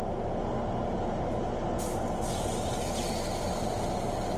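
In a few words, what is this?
sizzling chicken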